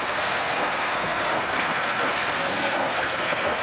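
C&O 614, a 4-8-4 steam locomotive, approaching at speed with its exhaust working hard: a steady, loud roar in which no separate chuffs stand out.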